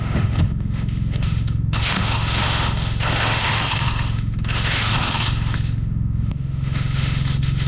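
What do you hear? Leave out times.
Irregular scraping and crunching of rock and gravel, with a few sharp knocks, as loose rock is shovelled and spread around concrete pavers. A steady low hum runs underneath.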